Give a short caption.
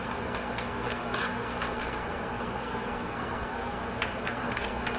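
Small knife worked back and forth under a largemouth bass's skin toward the tail, separating skin from flesh, with scattered faint clicks and scratches over a steady background hum.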